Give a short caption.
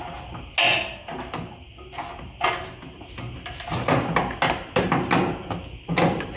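A large wrench working loose a big nut on a golf cart's contact board: irregular metal clicks and clanks as the wrench is fitted and turned.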